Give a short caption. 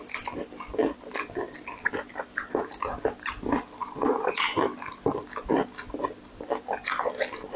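Close-miked mouth sounds of a man eating crispy smashed fried chicken and spicy instant noodles: steady open-mouthed chewing with frequent wet lip smacks, sharp clicks and occasional crunches. A faint steady hum runs underneath.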